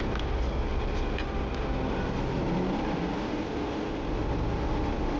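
Steady low roar of the burners under the woks, with a few light clicks and clinks of a metal ladle in a seasoning tray near the start.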